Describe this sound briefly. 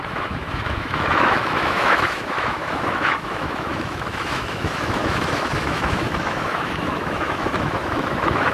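Wind rushing and buffeting the microphone of a moving motorbike, with the bike's road and engine noise underneath.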